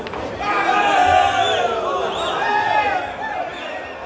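A single click from the table as the shot is struck, then a crowd of spectators shouting and cheering a potted ball that levels the score, loudest about a second in and dying down near the end.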